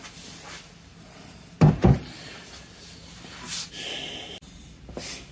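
Workshop handling noise: two sharp knocks in quick succession about one and a half seconds in, then faint rustling and scraping as things are moved on the bench.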